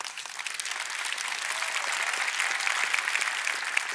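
Audience applauding, swelling over the first second, holding steady, then thinning near the end.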